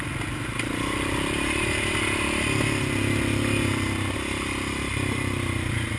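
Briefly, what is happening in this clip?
Honda Rancher 350 ATV's single-cylinder engine running under changing throttle while riding a rough dirt trail, heard from on the machine, with its racks and body rattling and knocking over the bumps.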